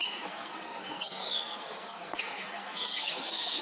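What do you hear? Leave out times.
Several songbirds, European greenfinches among them, calling and singing in short overlapping phrases.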